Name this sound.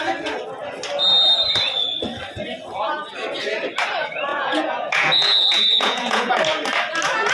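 whistle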